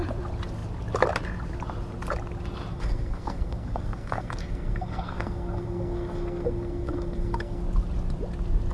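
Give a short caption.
River water lapping and trickling against shoreline rocks close to the microphone, with many small splashy ticks over a low rumble and a faint steady hum.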